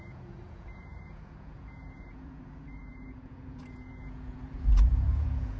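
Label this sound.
car engine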